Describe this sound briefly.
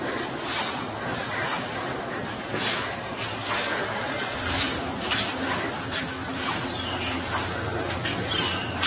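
Steady high-pitched chorus of insects trilling in the woods.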